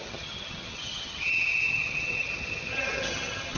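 A referee's whistle blown once, faintly: a steady high tone lasting about a second and a half, with a shorter, fainter tone just before it. A dull thump comes near the end.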